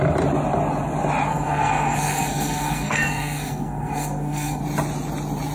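Sharp plastic clicks as the pot of a SAKI Turkish coffee maker is handled and lifted from its base, then a louder knock with a short ring about two and a half seconds in, over a steady low hum.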